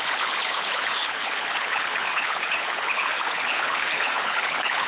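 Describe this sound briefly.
Steady rushing of a flowing stream.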